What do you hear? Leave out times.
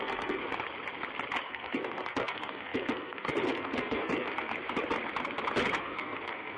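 Fireworks going off in rapid succession.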